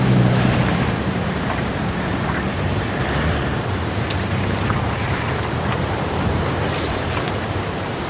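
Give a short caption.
Car engine pulling away.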